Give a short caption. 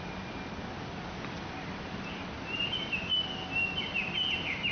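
Canada goose goslings peeping.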